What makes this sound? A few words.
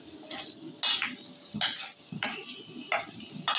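spatula stirring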